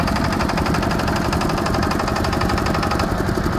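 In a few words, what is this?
tractor engine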